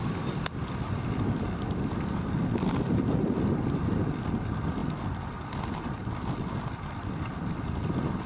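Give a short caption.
Rushing wind and road rumble on a handlebar-mounted action camera's microphone while a bicycle rides through city traffic.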